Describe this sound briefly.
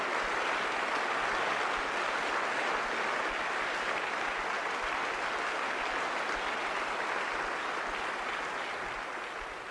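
Concert audience applauding steadily.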